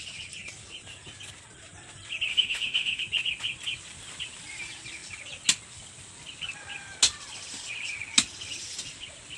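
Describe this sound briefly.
Birds chirping and calling.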